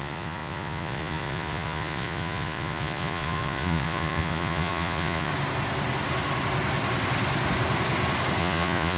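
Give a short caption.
CC 201 diesel-electric locomotive (GE U18C) hauling a passenger train toward the listener, its diesel engine rumble and running noise growing steadily louder as it draws near.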